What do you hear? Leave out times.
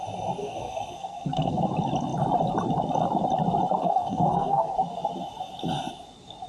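Scuba regulator exhaust bubbles gurgling, heard underwater through the camera housing.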